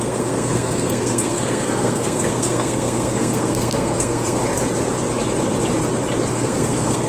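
Aquarium water bubbling and trickling steadily in a fish room, over a faint low hum, with a few small high ticks like drips or bursting bubbles.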